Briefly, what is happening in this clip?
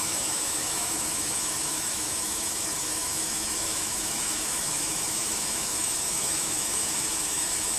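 Twin opposed face-milling heads of a GooDa TH-460NC duplex milling machine cutting both sides of a steel block at once: a steady, high-pitched hiss of the cut over a low machine hum.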